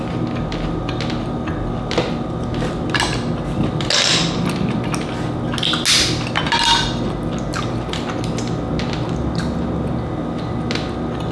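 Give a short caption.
Close-miked mukbang eating sounds from seafood: soft chewing and lip smacks, broken by a few loud, short wet slurps and smacks spread through. There are small clicks of shell and fork against the plate as mussels are picked apart.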